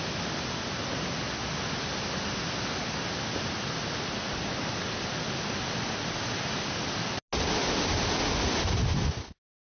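Steady, even hiss of outdoor background noise with no distinct events. About seven seconds in it cuts out for an instant, returns louder with a low rumble, then stops abruptly into silence shortly before the end.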